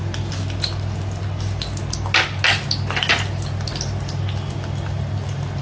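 Garlic cloves and fenugreek seeds in warming sesame oil in a small pan: sparse faint crackling, with three sharper pops between about two and three and a half seconds in. A steady low hum runs underneath.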